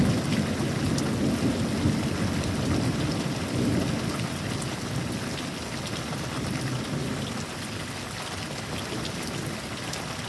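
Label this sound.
thunderstorm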